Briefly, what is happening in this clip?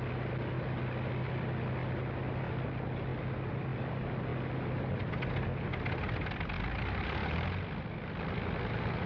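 Avro Lancaster bomber's Rolls-Royce Merlin V12 engines running, a steady propeller drone with a low hum.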